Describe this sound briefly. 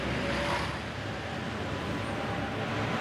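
City street traffic.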